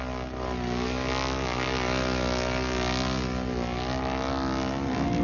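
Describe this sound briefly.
ATV engine held at high revs as the quad races through a mud pit, its pitch wavering slightly.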